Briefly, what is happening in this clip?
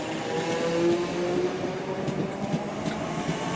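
Merseyrail Class 507/508 electric multiple unit accelerating away from the platform. Its traction motors give a whine of several tones that slowly climbs in pitch.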